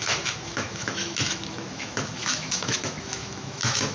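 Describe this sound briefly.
A hand mixing a chopped eggplant, tomato and onion salad in a plastic tray.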